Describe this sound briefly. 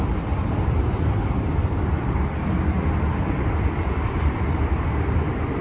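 Steady low rumble of a Hayabusa Shinkansen bullet train running, heard from inside the car.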